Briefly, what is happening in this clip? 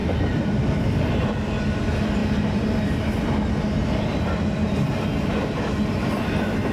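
BNSF freight train rolling past with a steady, loud rumble of cars and wheels clattering on the rails.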